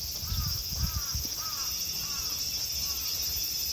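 Steady high-pitched chorus of insects such as crickets, with a bird giving a run of about six short arched call notes, roughly two a second, that stops about three seconds in. Soft footsteps on pavement thud underneath.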